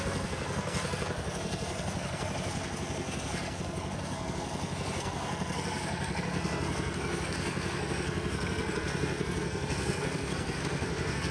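A small engine running steadily at an even speed.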